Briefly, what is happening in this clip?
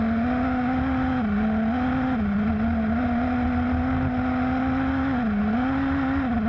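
XTM Rail RC buggy driving fast over grass: its motor and drivetrain whine, rising and falling with the throttle, over wind rumble on the car-mounted camera.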